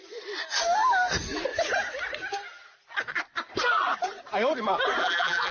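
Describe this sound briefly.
People laughing and talking in short bursts.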